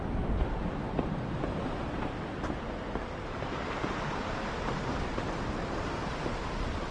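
Sea waves washing against the shore rocks, with wind buffeting the microphone in a steady rumble.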